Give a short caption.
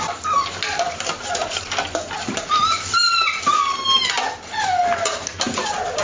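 Six-week-old XL American Bully puppies whining and whimpering in short, wavering high cries. A metal spoon clinks now and then against stainless-steel bowls.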